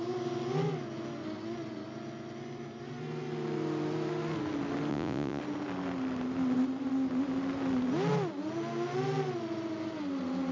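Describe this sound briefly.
Quadcopter's four T-Motor 2206 2000kv brushless motors spinning 6-inch bi-blade props, heard from on board: a buzzing whine whose pitch keeps rising and falling with the throttle.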